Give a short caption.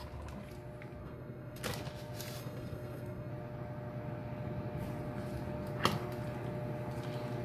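Metal spoon stirring in a stainless steel pot, knocking against it about a dozen times with sharp clinks, over the steady hum of an electric glass cooktop.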